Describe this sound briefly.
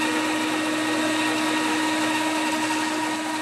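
Bandsaw running and ripping a thin veneer slice off a block of oak held in a Little Ripper log sled: a steady motor hum with the hiss of the blade cutting through the wood.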